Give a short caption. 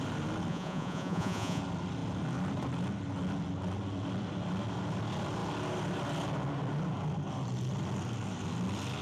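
Several demolition derby cars revving hard at once, their engine pitch rising and falling, with now and then a bang as cars collide.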